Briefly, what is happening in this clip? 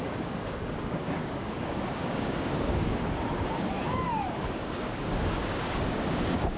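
Whitewater rapids of a steep boulder creek rushing steadily, heard from a kayak running them.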